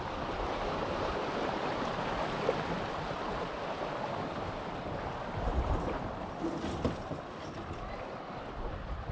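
River water rushing through a small rapid around a boulder, a steady wash of noise. A gust of wind rumbles on the microphone about five and a half seconds in.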